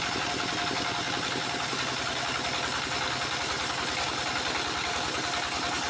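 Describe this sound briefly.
Stationary diesel engine running steadily at a fast even beat, driving a sawmill's circular saw as a waru log is cut into planks. A steady high tone and a hiss from the cutting ride over the engine and change in strength a few times.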